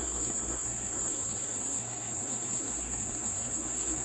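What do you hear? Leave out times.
Steady high-pitched chorus of insects, over a constant low hum.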